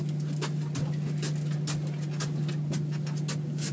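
Steady low hum of a boat's outboard motor, with irregular light clicks and taps from rod and reel handling.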